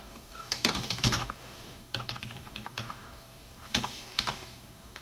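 Typing on a computer keyboard: quick irregular bursts of keystrokes with short pauses between them, over a faint steady hum.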